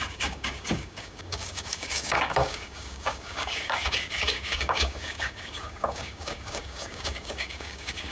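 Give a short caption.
A bristle paintbrush scrubbing the wet inside of a coffee machine's black plastic housing: bursts of fast scraping strokes with sharp clicks as the brush knocks against the plastic, stopping and starting in short pauses.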